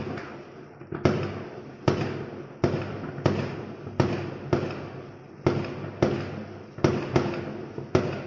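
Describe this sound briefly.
Fireworks going off.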